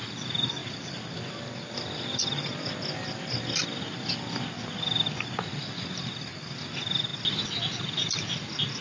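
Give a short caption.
Close-up eating sounds: chewing and lip-smacking with scattered sharp clicks as small pieces of grilled frog are picked off the bones and eaten by hand. Insects, crickets or similar, chirp steadily behind in a fast pulsing trill.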